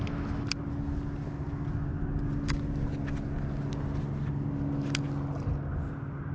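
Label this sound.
boat motor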